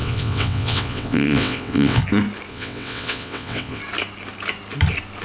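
Close-miked chewing of fried chicken: soft wet mouth sounds and faint clicks, with a few brief vocal murmurs about a second in. A low steady hum fades out about half a second in.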